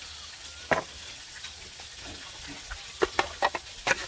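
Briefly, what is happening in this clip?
Irregular sharp clinks and knocks of loose bricks and scraps of wood being picked up, knocked together and stacked, over a steady hiss.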